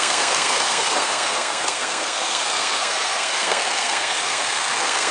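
Steady rushing wind and road noise from a KTM 690 SMC R motorcycle riding along at speed, an even hiss with little engine note.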